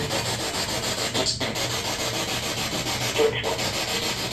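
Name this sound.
noise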